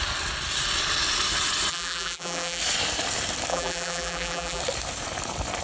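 Liquid sizzling and steaming as it is poured into a hot cast iron Dutch oven, then a wooden spoon stirring the hissing chili, with a couple of sharp clicks near the end.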